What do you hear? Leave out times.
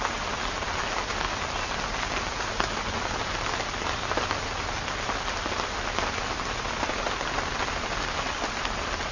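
Steady rain falling, heard from under a canopy, with a few faint crackles from a wood campfire.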